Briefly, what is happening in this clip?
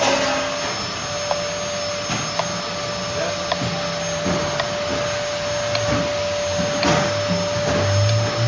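Steady whirring machine noise, like a running motor or fan, with a constant hum and a faint steady high whine. A few light clinks and knocks.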